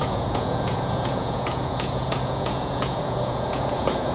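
Cessna 172 piston engine and propeller droning steadily in the distance, with a regular run of sharp, high ticks about three a second over it.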